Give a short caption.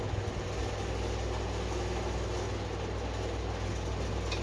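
An engine running steadily at constant speed, a low even hum.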